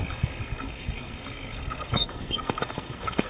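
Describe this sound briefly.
Rough wind buffeting on the microphone mixed with the rumble of tyres rolling over a cracked concrete road while riding.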